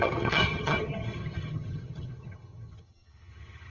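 Aluminium pot lid clanking twice against the rim of the steaming pot as it is set back on, with a short metallic ring after each clank. The duck is being covered again to steam longer because it is not yet tender.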